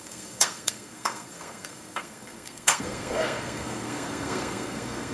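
Metal spatulas chopping and scraping food on a steel flat-top griddle, four sharp metallic clacks spaced about a second apart. About three seconds in, a louder steady kitchen noise with a low hum takes over.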